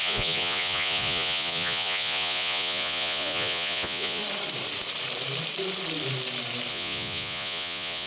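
Sliced onions sizzling in hot oil in an iron karahi: a loud, steady frying hiss, loudest at the start and slowly easing as the onions settle into the oil.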